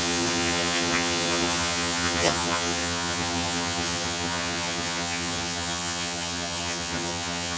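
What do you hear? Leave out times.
Steady running water churning into a garden fish pond, with a few short splashes as the fish take floating food pellets at the surface.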